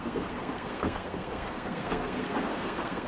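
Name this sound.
wind and water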